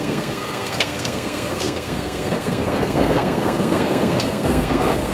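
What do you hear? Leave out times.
Bucket-wheel excavator working.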